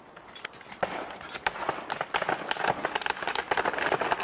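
A felled tree going over: wood cracking and branches snapping in a dense, rapid crackle that starts about a second in and grows steadily louder as the trunk falls.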